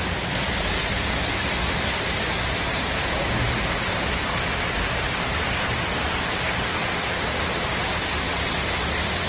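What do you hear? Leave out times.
Steady rush of running water from a garden stream or small waterfall, unchanging throughout, with a faint steady low hum under it.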